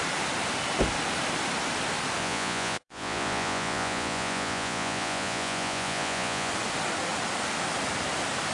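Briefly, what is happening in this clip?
Floodwater rushing and churning in rapids around stone bridge piers: a steady, loud roar of a swollen river.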